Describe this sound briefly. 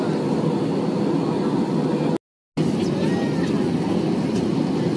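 Jet airliner cabin noise in flight: a steady rushing drone of engines and airflow.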